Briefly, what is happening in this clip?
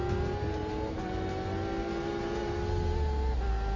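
Kawasaki H2R's supercharged inline-four under full-throttle acceleration at very high speed. Its pitch climbs, drops back at each of four upshifts and climbs again more slowly each time, over heavy low wind rumble.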